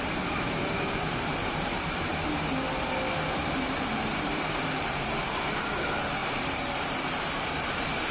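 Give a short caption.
Steady rushing, splashing water of a water-park cave feature.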